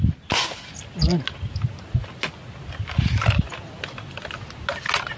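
Handling noise: a few sharp clicks, the loudest about half a second in and two more close together near the end, among soft low thumps and rustles.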